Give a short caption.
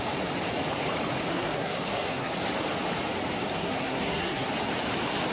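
River water flowing steadily, an even rushing noise.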